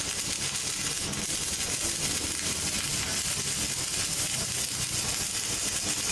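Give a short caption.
Electric arc welding on steel plate: the arc crackles and hisses steadily as the bead is laid, with a faint steady hum underneath.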